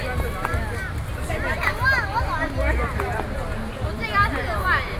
The crowd, Children's sports competitions, Sony PCM D50, Binaural recordings
北投區, 台北市 (Taipei City), 中華民國, 7 July 2013, 10:24